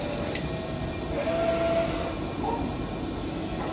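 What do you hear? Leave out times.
Steady hum and hiss of machinery running on a factory shop floor.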